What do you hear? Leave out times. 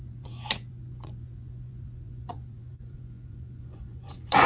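Westcott iPoint Evolution Axis electric pencil sharpener grinding a wooden pencil.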